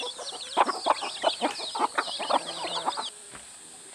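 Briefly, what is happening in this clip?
A flock of chickens clucking continuously, many short overlapping calls.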